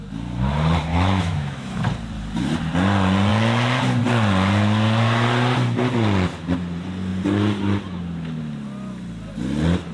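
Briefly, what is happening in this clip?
Off-road trial buggy's engine revving hard in repeated bursts, its pitch climbing and dropping again and again as it drives through dirt mounds, with scattered knocks.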